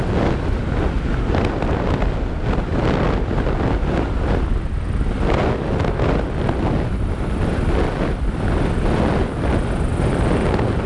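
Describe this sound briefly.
Wind rushing loudly over a helmet-mounted action camera's microphone during a fast mountain-bike descent, with the Santa Cruz Bronson's tyres on dirt and frequent knocks and rattles as the bike hits bumps in the trail.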